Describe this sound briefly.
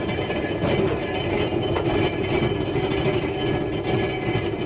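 A 1930-built locomotive turntable rotating: a steady mechanical rumble and hum with a few light clanks.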